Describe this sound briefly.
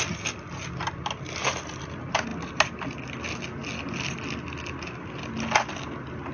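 Small plastic toy pieces and a crinkly plastic bag being handled: scattered sharp clicks and rustling.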